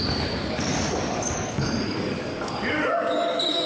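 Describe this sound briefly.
Basketball game on a hardwood gym floor: the ball bouncing, sneakers squeaking, and players' voices calling out, echoing in the large hall.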